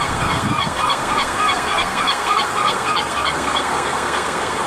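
Geese honking in a rapid series, about three calls a second, fading away partway through.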